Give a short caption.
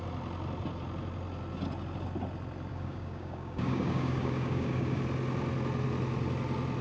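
JCB 3DX backhoe loader's diesel engine running steadily as the machine works, pushing its front bucket through dry grass and soil.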